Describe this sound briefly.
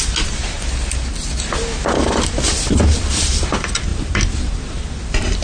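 Wooden chopsticks working into a block of olbanggae-muk, Korean water-chestnut starch jelly, and prying a piece loose: soft, wet, squishy jelly sounds mixed with sharp clicks of the chopsticks.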